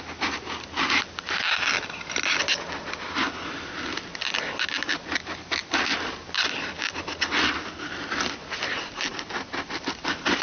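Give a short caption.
Hatchet splitting kindling on a wooden chopping block.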